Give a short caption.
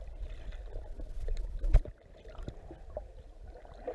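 Muffled underwater sound picked up by a camera in a waterproof housing: a constant low rumble of water with a murky wash above it, broken by a few sharp knocks.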